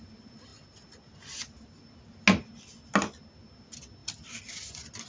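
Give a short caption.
Sheets of white cardstock being handled and slid over one another, a faint papery rustle.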